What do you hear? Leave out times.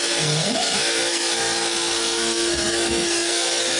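Electric dog grooming clippers with a number 7 blade running steadily as they trim fur around a Yorkshire Terrier's rear, a continuous even hum.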